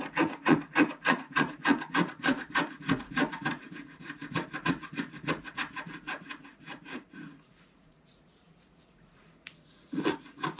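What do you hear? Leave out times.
Wooden scratch stick scraping the black coating off scratch-art paper in quick, rapid strokes. It comes in three spells.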